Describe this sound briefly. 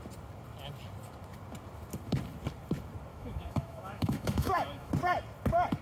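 Padded foam weapons striking shields and bodies in a melee: a few irregular dull thuds.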